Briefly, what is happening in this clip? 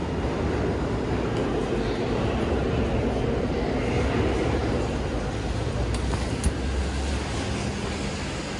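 Heavy rain pouring down over city street traffic: a steady, loud wash of noise with a low rumble underneath.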